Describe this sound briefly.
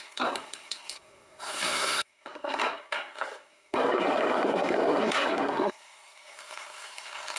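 Kitchen sounds of pour-over coffee being made: clinks and taps of cups and utensils, and a run of small ticks from a wooden hand coffee grinder being cranked. Two louder stretches of rushing noise come in between.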